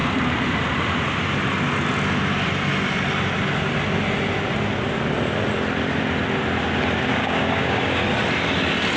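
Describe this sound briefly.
Steady engine rumble.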